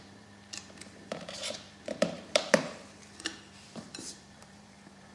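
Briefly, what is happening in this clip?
Hands handling a small model wind turbine, wires and alligator clips on a tabletop: irregular rustling, clicks and knocks.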